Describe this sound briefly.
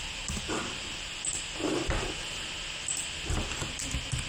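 Scattered clicks and taps of a computer keyboard and mouse as a chart setting is typed in and applied.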